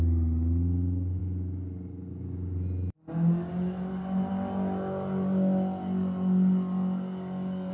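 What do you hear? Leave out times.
1972 Toyota Corolla engine revving up and down over and over as the car slides sideways in drifts, broken by two brief gaps.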